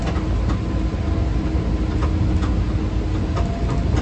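MBTA Type 9 Green Line light rail car running along the track, heard from inside the cab: a steady low rumble with a faint steady whine and scattered clicks of the wheels on the rails.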